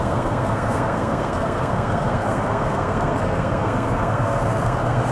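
Steady engine and tyre noise of a car driving slowly on a snow-covered road, an even rumble with no distinct events.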